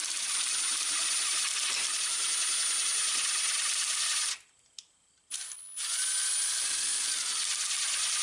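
Cordless drill running at low speed, a 5/16-inch bit boring out the hole in a battery cable's ring terminal to enlarge it. It stops about four seconds in, gives a short blip, then runs again.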